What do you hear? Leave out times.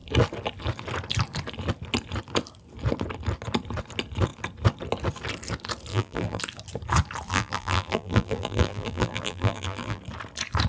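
Close-miked chewing of grilled mullet gizzard, a firm, chewy organ, giving dense, irregular crunchy and wet mouth clicks.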